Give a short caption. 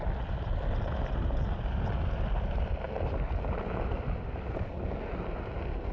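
Wind buffeting the microphone over the steady rumble and crunch of a Onewheel's tyre rolling along a desert gravel trail.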